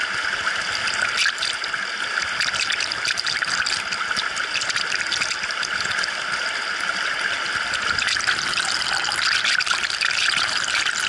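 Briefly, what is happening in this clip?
Moving water rushing and splashing over rocks, heard from an action camera submerged in its waterproof housing. A steady rush with spells of sharper splashing.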